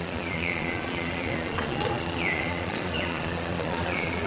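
A bird calling repeatedly: short, high notes that slide downward, about one a second, over a steady background hiss.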